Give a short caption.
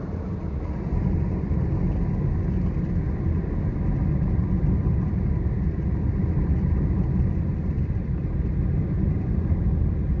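Road and wind noise of a car driving along.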